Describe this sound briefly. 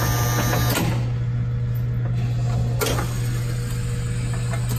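Vintage chemical photobooth's carousel drive: a steady electrical hum.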